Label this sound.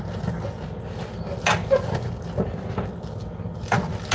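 stirring utensil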